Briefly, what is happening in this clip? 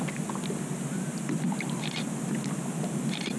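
Water lapping and washing against a kayak hull, a steady low wash with scattered light taps and knocks.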